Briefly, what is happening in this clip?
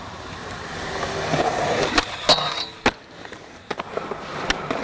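Skateboard wheels rolling over concrete at close range, loud and continuous, with frequent clacks and knocks from the boards.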